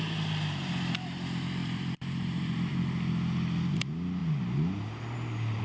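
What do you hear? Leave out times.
A motor engine running steadily.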